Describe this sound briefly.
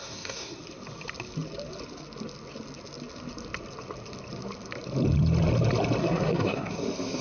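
Scuba diver breathing through a regulator underwater.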